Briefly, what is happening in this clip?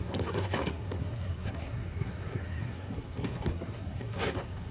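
Handling of a vinyl LP: the cardboard jacket and paper inner sleeve scraping, rubbing and rustling, with light knocks, as the record is taken down and its inner sleeve slid out.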